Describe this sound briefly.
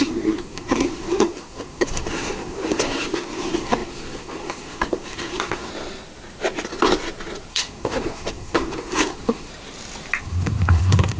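Hands working a leather helmet liner: a soft crackling rustle of leather with scattered clicks and taps.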